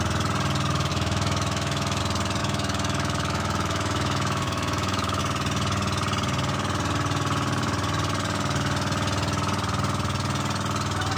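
Motorized outrigger boat's engine running steadily under way, with water rushing along the hull.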